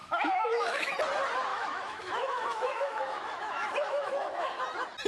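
People laughing and snickering continuously, cutting off abruptly about five seconds in.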